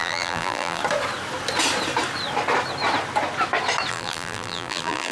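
Birds chirping with short high calls, mixed with sharp clinks of a metal ladle against a pot and bowl as soup is served; the loudest clink comes about three and a half seconds in, and the sound cuts off abruptly near the end.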